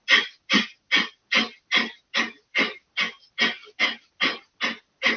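Breath of fire: short, forceful exhalations through the nose, evenly spaced at about two and a half a second, about fourteen in a row.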